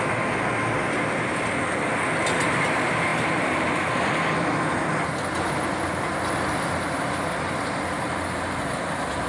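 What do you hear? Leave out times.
Hot-mix bitumen (asphalt) plant running: a steady, even machinery noise from its diesel-fired burner and blower and its conveyors.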